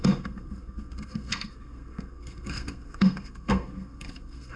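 Fingers pressing a flexible TPU 3D-printed back cap into the metal rear cell of an Apertura Carbonstar 150 telescope: light handling ticks with three sharp clicks, one just after the start and two close together about three seconds in, over a faint steady hum.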